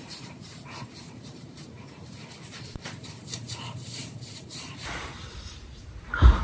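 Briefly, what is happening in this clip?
Soft, faint brushing and rubbing as a tint brush spreads hair dye down dreadlocks, stroke after stroke.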